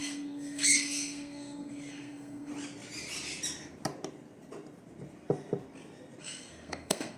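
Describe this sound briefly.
Metal barrel bolt on a wooden nest-box door clicking several times as it is slid back and the hinged door is swung open. Around it are short, harsh, hissy bursts.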